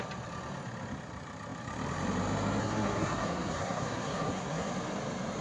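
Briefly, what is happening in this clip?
JCB 3DX Super backhoe loader's four-cylinder diesel engine running steadily as the machine pushes and levels soil with its front bucket.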